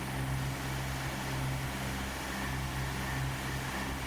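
Tormach 770M+ CNC mill running a roughing cut with an end mill in a metal block: a steady machine hum with a few low tones and a fainter higher whine, unbroken throughout.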